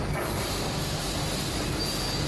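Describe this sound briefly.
Caterpillar 320D excavator's six-cylinder diesel engine running steadily, with a steady high whine over the engine.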